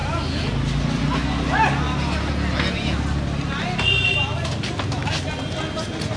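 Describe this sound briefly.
Busy street ambience.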